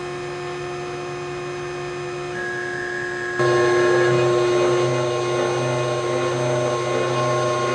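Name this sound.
CNC router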